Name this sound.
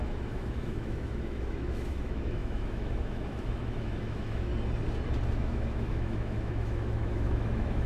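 diesel locomotive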